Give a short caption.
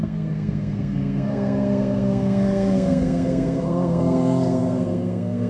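Motorcycle engines sweeping through a hairpin bend one after another, their pitch rising and falling as the riders roll off and open the throttle and change gear.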